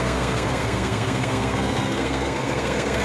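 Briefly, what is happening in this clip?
Street traffic: a vehicle engine running with a steady low hum and a fast rattle.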